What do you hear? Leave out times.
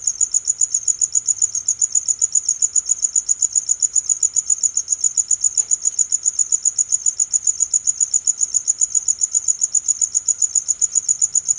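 Cricket chirping.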